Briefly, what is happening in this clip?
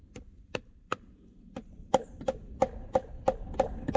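Wood being hammered at the log wall of a bushcraft shelter.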